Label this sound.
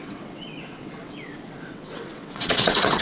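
dog collar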